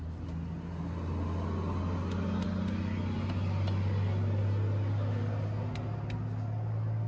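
A vehicle engine's steady low drone that swells for several seconds and fades near the end. Over it come a handful of sharp knocks of a cleaver chopping grilled chicken on a wooden chopping board.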